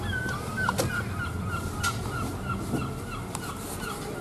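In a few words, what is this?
gull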